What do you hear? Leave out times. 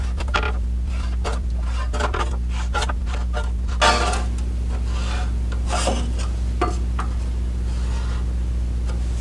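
Felt-tip marker scratching along a steel truck frame rail in short, irregular strokes, with light clicks of a metal straightedge against the rail, as the sections to be cut out are cross-hatched.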